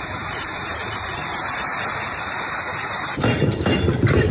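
A steady high hiss that cuts off suddenly about three seconds in, then a few sharp metal clanks as the lid handle and weighted valve knob of an aluminium pressure cooker are handled and the lid is locked down for pressure cooking.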